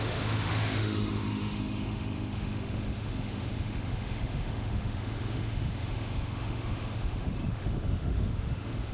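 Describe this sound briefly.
Motorcycle engine running steadily at cruising speed, with wind and road rumble on the microphone.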